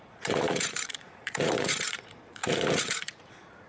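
Echo SRM-230 string trimmer's 22.8 cc two-stroke engine pulled over by its recoil starter three times, each pull a short rasping burst, without starting. The warm engine, pulled with no choke, fails to catch, and the owner concludes it needs a little choke.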